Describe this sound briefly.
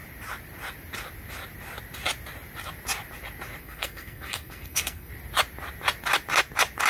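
Sandpaper rubbed in quick back-and-forth strokes over the foam of a Yeezy Foam Runner, sanding down scratches and scuffs on the shoe.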